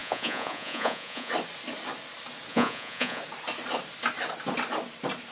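Drawing compass tapping and scraping on a sheet of paper as its point and pencil mark points, many short irregular ticks over a steady hiss.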